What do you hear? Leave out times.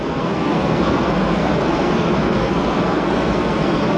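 A car driving along, with a steady rumble of road and engine noise.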